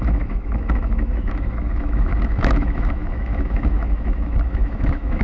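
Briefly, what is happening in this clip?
Onboard sound of a radio-controlled truck driving over rough ground: motor and drivetrain running under a heavy low rumble, with frequent sharp knocks and rattles from the chassis taking bumps.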